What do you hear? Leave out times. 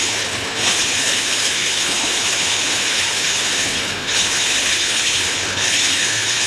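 Machinery of a CNC punching line for lorry chassis beams running in a factory hall: a loud, constant hiss.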